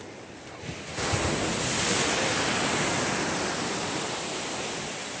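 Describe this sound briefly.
Ocean surf.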